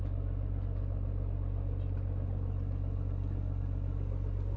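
Fishing trawler's diesel engine running steadily: a loud, even low drone that does not change.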